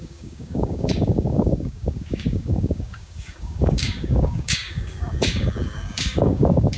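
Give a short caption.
Wind rumbling on the microphone.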